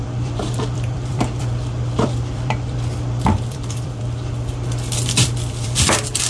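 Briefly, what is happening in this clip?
Chef's knife cutting and peeling an onion on a plastic cutting board: a few sharp knocks of the blade on the board and rustling of papery onion skin, over a steady low hum.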